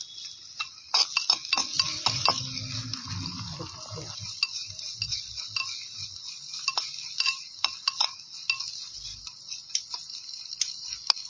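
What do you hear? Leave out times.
Onions and tomatoes sizzling in oil in a miniature clay pot, with a steel spoon scraping and clicking against the clay as they are stirred.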